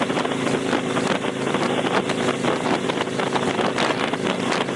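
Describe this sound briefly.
Kawasaki Vulcan 800's V-twin running steadily at cruise through Vance & Hines Straight Shots exhaust with the baffle plug removed, with wind buffeting the microphone.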